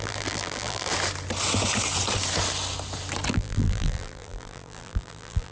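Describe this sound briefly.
Plastic bags and food packaging crinkling and rustling as food is taken out of a refrigerator, with occasional knocks of containers.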